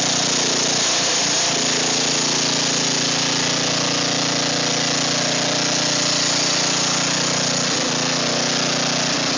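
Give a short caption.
Riding lawn mower engine running steadily under load as the mower ploughs through swamp water, with water splashing around the front wheels.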